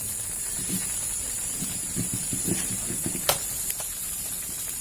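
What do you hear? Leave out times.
A pan of meat and tomato stew simmering in its liquid over a wood fire, with a steady high hiss as it cooks down toward dry. A few sharp crackles come from the fire.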